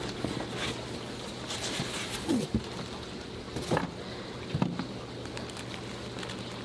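A cardboard fish-shipping box and its styrofoam liner being handled and opened, with scrapes, rustles and a few short squeaks of styrofoam and bag plastic. Under this runs a steady hiss like running water, with a low hum.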